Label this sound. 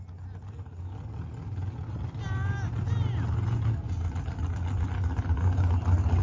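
car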